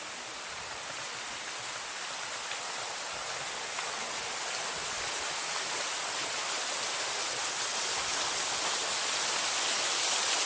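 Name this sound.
fountain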